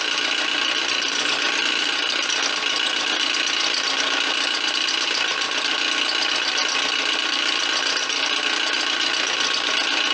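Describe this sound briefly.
Milling machine spindle driving a quarter-inch ball-nose end mill as it cuts a slot into a metal arbor shaft: a steady machining sound with several constant ringing tones.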